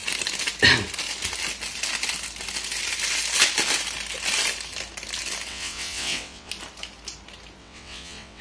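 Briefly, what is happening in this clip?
Thin clear plastic wrapping crinkling and rustling as it is handled and pulled open by hand.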